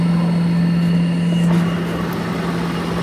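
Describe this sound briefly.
A workshop machine's motor running with a steady low hum.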